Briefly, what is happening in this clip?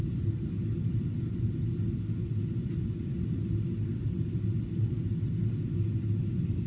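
Steady low rumble of an airliner cabin on its descent, engine and airflow noise heard from a window seat.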